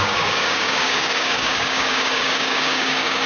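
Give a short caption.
Two-head CNC router's spindles engraving a panel: a steady, even machining noise.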